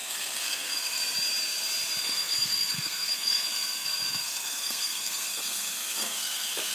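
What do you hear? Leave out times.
Drivetrain of a radio-controlled Tatra 148 dump truck model running.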